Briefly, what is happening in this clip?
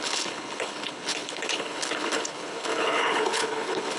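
Newborn Tibetan terrier puppies squirming, with soft scuffling and many small clicks.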